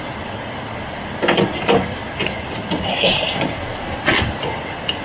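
Short metallic clicks and knocks from a hand pop-rivet gun and rivet being handled and set on the bonnet-catch bracket. The loudest knock comes just after one and a half seconds in, and a last sharp click comes near the end.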